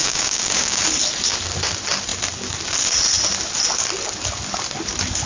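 Vegetable cutlets frying in hot oil in a kadhai: a loud sizzle as they go in that eases over the first couple of seconds into a quieter sizzle with scattered crackles and pops.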